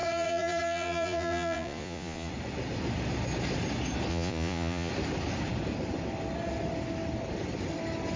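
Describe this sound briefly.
Train horn sounding a series of long blasts.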